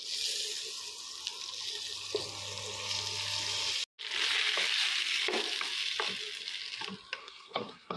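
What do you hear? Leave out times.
Sago pearls and boiled potato pieces sizzling as they fry in a steel kadai while a slotted spatula stirs them.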